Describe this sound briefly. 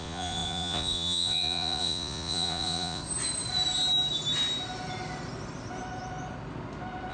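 Enoden (Enoshima Electric Railway) train at a station platform.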